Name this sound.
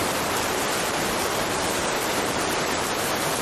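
rain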